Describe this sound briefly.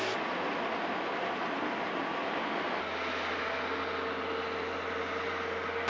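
Diesel engines of heavy construction machinery, a crawler drill rig and an articulated dump truck, running steadily with a low hum under a noisy rumble.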